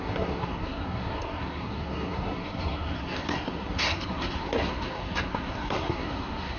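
Tennis ball struck by rackets in a rally: three sharp hits about a second apart, with softer knocks between them.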